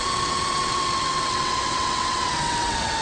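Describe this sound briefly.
The Geprc Cinelog35's brushless motors and ducted propellers whine at a steady high pitch, heard from the camera riding on the drone, under heavy wind and propeller hiss.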